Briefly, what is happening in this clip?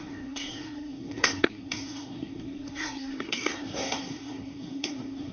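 A metal spoon stirring onion and capsicum into thick masala gravy in a steel kadai, with irregular clinks and scrapes against the pan. A steady low hum runs underneath.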